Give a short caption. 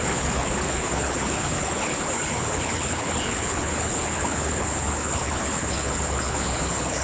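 Insects singing in a steady, high-pitched chorus.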